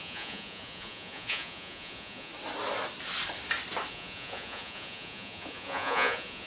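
A pen drawn along a wooden straightedge across a thin plastic sheet on a table: three short, faint scratchy strokes, with a few light knocks as the wooden straightedge is shifted between lines.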